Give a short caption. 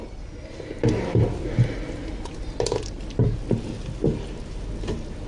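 Immersion blender pureeing chunks of pork fat in a stainless steel pot: several short pulses, each rising and falling in pitch.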